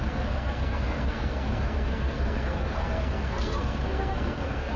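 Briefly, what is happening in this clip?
Steady low rumble of idling fire engines.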